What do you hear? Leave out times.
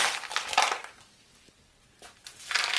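Loose pumice potting stones being scooped and stirred by hand in a plastic tub, making a gritty crunching rattle.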